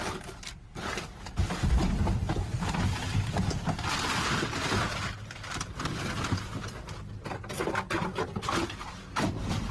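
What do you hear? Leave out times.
Cardboard boxes, paper and plastic packaging being shoved and rummaged through by hand, rustling and crinkling with irregular knocks and crackles. It gets heavier.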